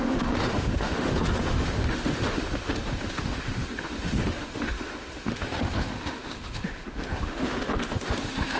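Mountain bike riding down rocky singletrack: tyres rolling over dirt and rock, with irregular knocks and clatter from the bike as it hits rough ground, and wind buffeting the camera microphone.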